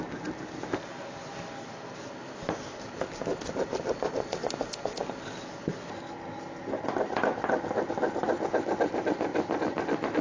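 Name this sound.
bakery work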